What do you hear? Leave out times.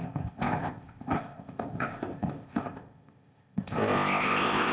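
A handful of knocks.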